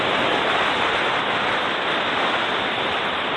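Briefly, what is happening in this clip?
Steady rushing noise from a BMW E36 M3 at race speed, as picked up by an in-car camera microphone. The wind and road rush covers everything, and no clear engine note stands out.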